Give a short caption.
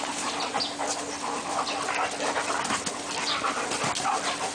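A German shepherd and a Doberman play-fighting: heavy panting and scuffling, with many irregular short sharp sounds.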